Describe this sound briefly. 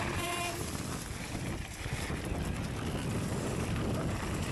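Wind buffeting an action camera's microphone over the rumble and rattle of a Focus Jam2 e-mountain bike rolling over a dirt forest trail.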